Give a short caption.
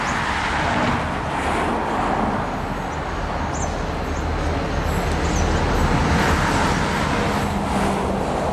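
G-class diesel-electric locomotives hauling a grain train, their engines and the wagons' rail noise getting louder as the train approaches.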